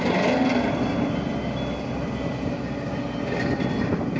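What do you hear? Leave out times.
Ammann single-drum soil compactor's diesel engine running steadily as the roller drives over loose dirt.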